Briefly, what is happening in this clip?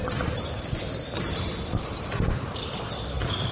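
Basketball game on a hardwood gym court: a few scattered thumps of the ball and players' footsteps on the wooden floor, with faint short sneaker squeaks over the quiet hum of the gym.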